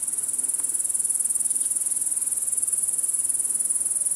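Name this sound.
cricket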